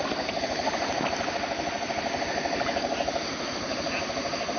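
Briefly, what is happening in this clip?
Night chorus: a frog gives long, rapid pulsed trills, with a steady high-pitched insect drone behind it.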